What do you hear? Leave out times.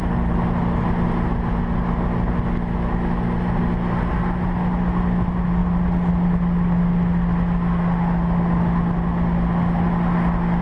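A 1965 Mustang GT350R pro-touring car's engine and exhaust droning steadily at freeway cruising speed, mixed with road and wind noise.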